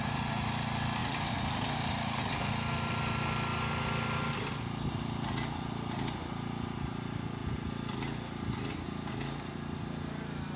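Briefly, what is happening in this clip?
Small petrol engine of an airless road line-striping machine running steadily, driving its paint pump while it sprays lines.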